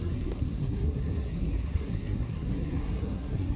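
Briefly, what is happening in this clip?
Propeller-driven light kit plane running on the ground and taxiing, its Viking engine (a converted Honda car engine) and propeller giving a steady drone.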